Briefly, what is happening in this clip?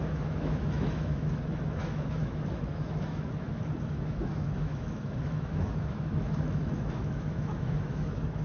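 Inside a moving ER2 electric multiple-unit carriage: steady running rumble and rattle of the car with a constant low hum.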